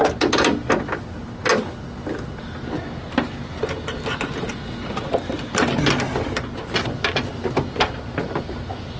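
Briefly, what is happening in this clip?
Quick clicks and rattles of plastic wiring connectors and trim being handled and pressed into place in a car's trunk lid, in three bouts.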